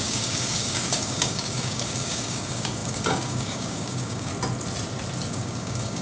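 Fishcakes sizzling as they shallow-fry in hot oil in a stainless steel frying pan, with a few short clicks and scrapes of a slotted spatula against the pan as they are turned over.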